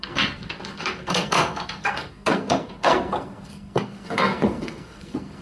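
An old panelled wooden door being handled: about a dozen irregular clicks, knocks and rattles from its handle, latch and frame.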